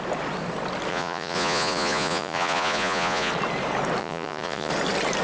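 Steady rushing of flowing water, as from a stream or hot spring outflow. A few faint high squeaky calls sound about one to two seconds in.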